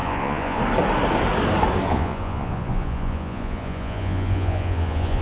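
City traffic: a vehicle passes, loudest about a second in, followed by the low hum of a heavy engine running nearby.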